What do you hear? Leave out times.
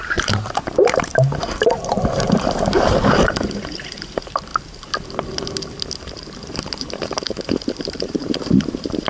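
Entry into the sea from a small boat.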